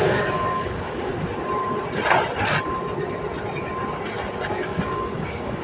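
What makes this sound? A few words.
bagging machine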